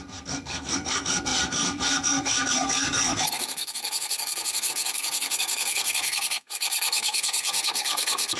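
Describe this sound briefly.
A few scattered knocks and clinks.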